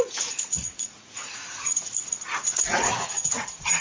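Dog roughhousing with a person: a short high yip just at the start, then scuffling and knocks with a breathy huffing stretch about three seconds in.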